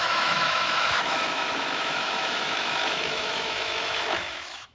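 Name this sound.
drill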